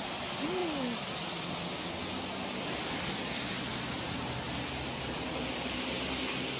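Steady outdoor background hiss and rumble, with one short rising-and-falling call about half a second in.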